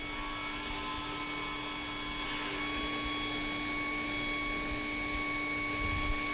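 Saw of a Hammer B3 Winner Comfort combination woodworking machine running steadily with an even hum while a long softwood board is fed through it to cut a rebate.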